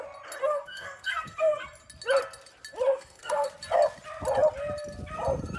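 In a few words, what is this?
puppy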